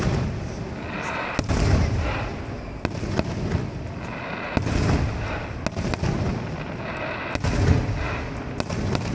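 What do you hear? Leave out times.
Fireworks display.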